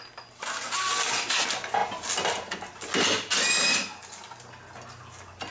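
Cordless impact driver with a Torx T30 bit running against a front brake rotor's retaining screw to loosen it, in several short spells, the loudest two shortly after the middle.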